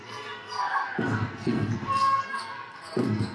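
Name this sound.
basketball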